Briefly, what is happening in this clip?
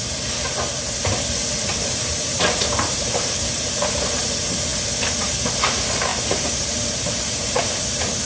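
Kitchen faucet running into a bowl in the sink, a steady hiss of water.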